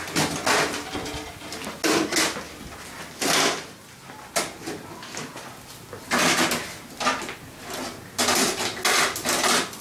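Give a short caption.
Sheet-metal desktop computer case being pulled apart by hand. Its panels and parts give irregular clanks, knocks and rattles in bursts.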